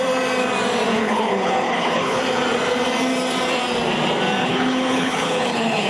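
Several two-stroke 125cc TAG racing kart engines buzzing around the circuit, their overlapping pitches rising and falling as the karts lift off and accelerate through the corners.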